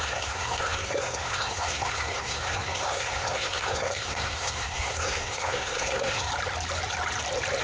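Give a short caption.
Shallow stream trickling over stones and gravel, faint and steady.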